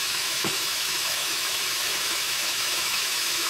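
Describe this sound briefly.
Glass electric kettle heating water from melted ice, not yet at a rolling boil: a faint, steady hiss and sizzle.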